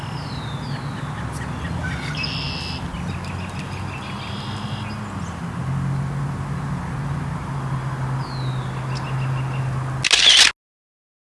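Birds chirping over a low steady hum, then near the end one short, loud shutter clack from the Pentax 6x7 medium-format film camera, after which the sound cuts off.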